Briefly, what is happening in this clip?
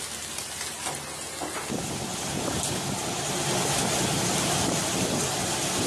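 Steady rushing noise of wind and splashing sea on the deck of a tuna pole-and-line fishing boat.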